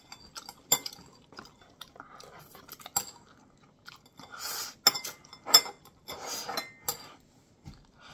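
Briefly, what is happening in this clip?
Noodles being slurped and chewed close to the microphone, in several separate bursts, with sharp clicks of chopsticks against a ceramic bowl.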